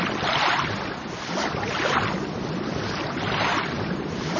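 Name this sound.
water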